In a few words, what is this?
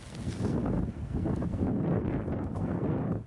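wind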